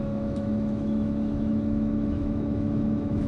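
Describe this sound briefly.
Hess Swisstrolley 3 trolleybus, heard from inside the passenger compartment: a steady hum and whine from its electrical and auxiliary equipment over a low rumble.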